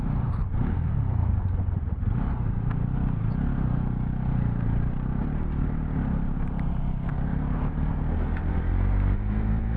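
Motor vehicle engine running while driving, its pitch rising and falling with the throttle.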